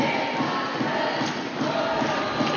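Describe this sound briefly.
Badminton doubles rally.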